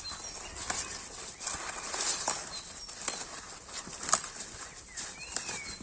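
Outdoor rural ambience: scattered light rustles and knocks with a few brief bird chirps over a faint steady high hiss.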